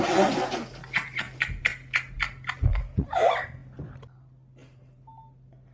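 A girl laughing: a quick run of short breathy laughs, about four or five a second, that dies away by about halfway through, with a soft low thump near the middle.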